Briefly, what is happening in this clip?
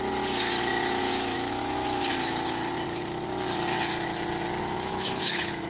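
Backpack brush cutter's small two-stroke engine running steadily at working throttle, its pitch wavering slightly under changing load as the spinning cutting head chews through weeds. Frequent short crackling ticks come from the head striking the vegetation.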